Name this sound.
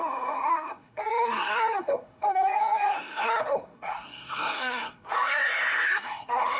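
baby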